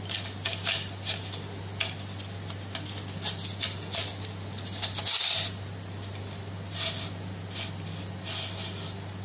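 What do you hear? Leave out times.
Hands handling a plastic T5 fluorescent light fitting.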